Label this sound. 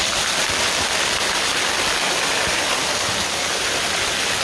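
rain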